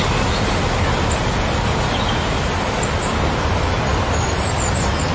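Steady low rumble and hiss of outdoor background noise, with a few faint, short, high bird chirps.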